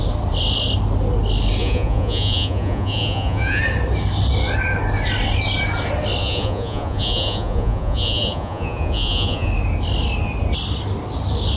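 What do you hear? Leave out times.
Nestling birds begging for food.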